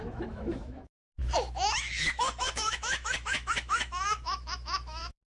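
A child's high-pitched laughter in quick repeated bursts, about four a second. It comes after a moment's silence and stops just before the end.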